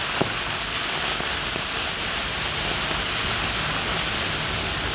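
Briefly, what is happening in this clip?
Mantis shrimp deep-frying in a wire basket in a wok of hot oil.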